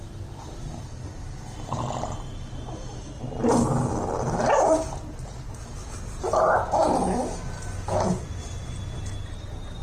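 Pug vocalizing in a few short bursts, the loudest two about four and seven seconds in, with smaller sounds before and after.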